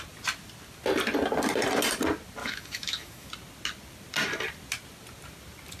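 Vintage plastic toy figures being handled off the table: light clicks, then a short spell of clattering and rattling about a second in, and another sharp click a little later.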